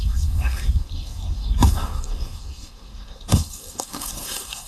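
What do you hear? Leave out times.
A long-handled metal hoe chopping into dry, stony soil.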